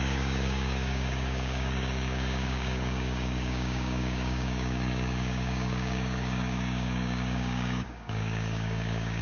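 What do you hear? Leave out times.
Diesel engines of two farm tractors, a Swaraj 855 FE and a John Deere, running at full throttle under heavy load as they pull against each other on a chain in a tug-of-war, a steady labouring drone.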